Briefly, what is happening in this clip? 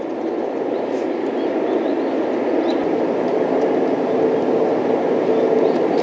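Steady outdoor background rumble, slowly growing a little louder.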